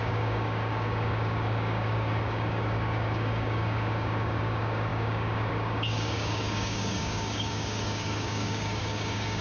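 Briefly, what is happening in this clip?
Large circular sawmill blade, driven by a supercharged GM 4-71 two-stroke diesel, ripping an oak cant into fence boards. The diesel runs steadily throughout, and the blade cuts through the wood in stretches.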